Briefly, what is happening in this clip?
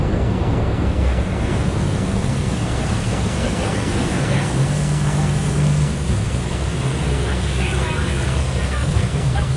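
River-rapids raft ride running through churning water: a steady, loud rush with a heavy low rumble from the water and ride machinery.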